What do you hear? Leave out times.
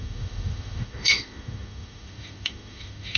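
Steel jaw of a restored antique nail puller being worked on its pivot by hand, with a low handling rumble.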